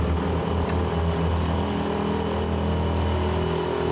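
Electric trolling motor of a small boat running with a steady low hum. A few faint short high chirps sound over it.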